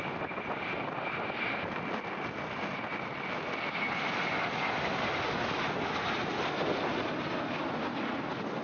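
Airliner taking off: a steady engine rumble that swells to its loudest about seven seconds in, with a high whine that slowly drops in pitch over the first few seconds.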